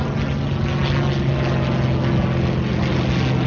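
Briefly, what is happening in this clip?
Two propeller-driven aerobatic planes flying a display overhead, their piston engines droning. The pitch slides up and down and the loudness swells and fades as they pass and manoeuvre.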